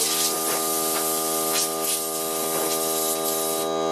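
Compressed air hissing from a blow gun fed by a Ryobi P739 18V cordless air compressor. About a quarter second in, the compressor's motor and pump start and run with a steady pitched drone, refilling the 1-gallon tank as its pressure drops. The air hiss stops near the end while the compressor keeps running.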